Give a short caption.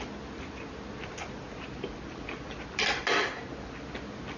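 Wooden chopsticks lightly clicking and tapping against a wooden plate.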